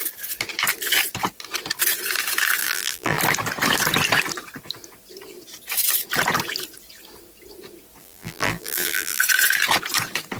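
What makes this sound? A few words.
scrubbing brush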